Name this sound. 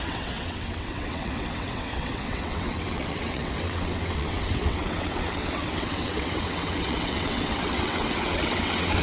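water cascade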